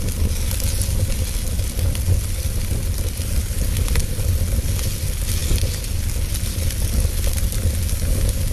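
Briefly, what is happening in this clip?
Wood fire burning in a fireplace: a steady low rumble of flame with a constant hiss and frequent small crackles and pops from the burning logs.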